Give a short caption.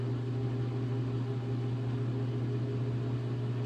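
Direct-drive top-load washing machine spinning its drum: a steady motor hum with whining tones that climb slowly in pitch throughout.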